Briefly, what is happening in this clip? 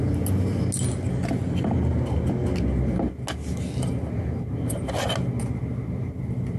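Light clicks and taps of small metal hardware, tools and a plastic strip being handled on a wooden work surface, a few scattered sharp ones, over a low steady hum.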